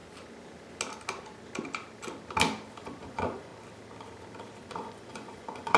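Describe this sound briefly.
Hand screwdriver turning the mounting screws of a new duplex wall outlet into the electrical box: irregular small metallic clicks and scrapes, bunched into short runs.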